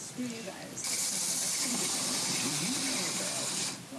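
Flip-dot display's magnetic dots flipping over in rapid succession as the display cycles, heard as a steady high hiss. It starts abruptly about a second in and cuts off just before the end.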